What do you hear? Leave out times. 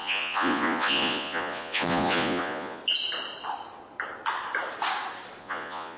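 Table tennis rallies: the ball clicking sharply back and forth off the rubber-faced paddles and bouncing on the table. Two points are played, with short lulls between rallies.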